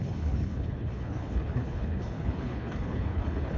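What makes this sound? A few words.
rumble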